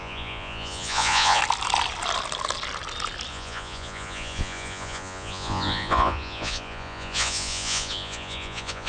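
Just-boiled water being poured into a cup for coffee: a longer pour about half a second in and a second, shorter pour near the end, with a few small clinks at the very end.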